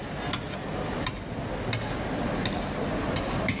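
Turkish ice cream vendor's long metal paddle knocking and clanking against the metal ice cream tubs, about five sharp knocks at uneven intervals over a steady street-noise haze.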